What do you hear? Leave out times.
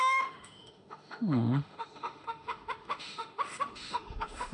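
Chickens clucking.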